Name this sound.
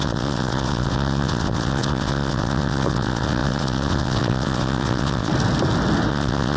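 rain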